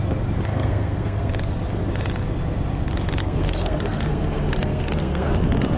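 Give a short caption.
Moving city bus heard from inside the passenger cabin.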